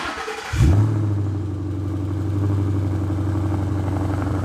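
Twin-turbo Ford Coyote 5.0 V8 in a Mustang GT starting up: it catches just before a second in with a brief flare, then settles into a steady fast start-up idle that has yet to drop down.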